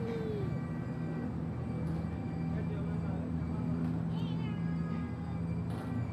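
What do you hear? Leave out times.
Carousel running, with a steady low mechanical hum from its drive under the ride.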